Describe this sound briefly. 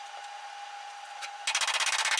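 MIG welder laying down plug or tack welds on sheet-metal floor pan.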